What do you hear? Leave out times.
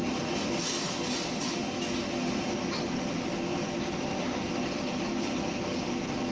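Steady noise of commercial wok burners and the extractor hood fan, with scattered clinks of a metal ladle and spatula against a wok.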